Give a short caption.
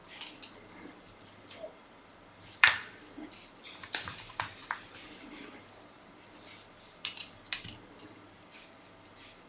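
Irregular small clicks, taps and handling noises of fly-tying tools and materials being worked at a vise.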